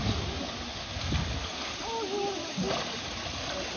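Water sloshing and splashing as a polar bear swims and paddles through its pool, with onlookers' voices and a high voice about two seconds in.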